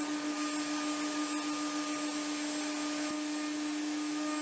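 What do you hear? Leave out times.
Steady, unbroken whine of a running power-tool motor with shop dust extraction.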